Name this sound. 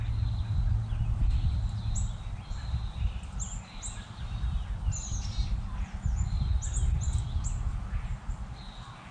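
birds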